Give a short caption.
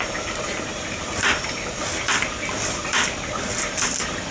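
A small knife slicing garlic cloves on a plastic plate: about seven sharp, unevenly spaced clicks as the blade cuts through and meets the plate.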